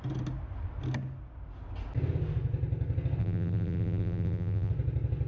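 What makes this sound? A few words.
truck engine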